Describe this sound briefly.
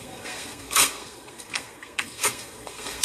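Plastic snap clips of a Toshiba Satellite C660 laptop's top case popping loose as the case is pried apart from the base: a series of sharp clicks at irregular intervals.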